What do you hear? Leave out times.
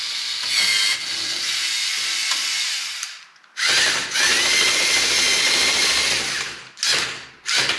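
The small electric motors and plastic gearing of a tracked LEGO Technic RC straddle carrier whirring as it drives on its tracks and works its container spreader.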